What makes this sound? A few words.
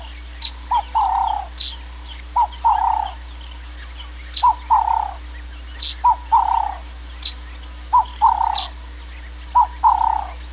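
frog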